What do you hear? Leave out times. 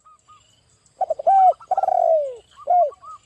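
Spotted dove and zebra dove cooing together.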